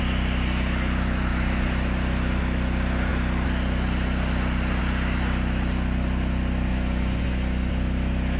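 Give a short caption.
Portable gasoline fire pump engine running steadily, with the hiss of a high-volume water jet spraying from the hose nozzle.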